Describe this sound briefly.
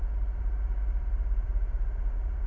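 A steady, deep low rumble that holds even throughout, with a faint haze above it.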